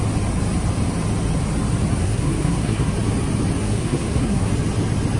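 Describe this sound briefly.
Helicopter engine and rotor heard from inside the cabin in steady cruising flight: a loud, even, low drone that doesn't change.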